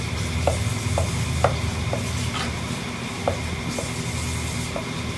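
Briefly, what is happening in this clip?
Chef's knife slicing raw chicken breast on a wooden cutting board.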